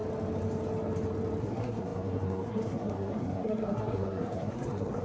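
BKM 321 trolleybus's electric traction drive whining at a steady pitch while cruising, over road and body running noise heard from inside the passenger cabin.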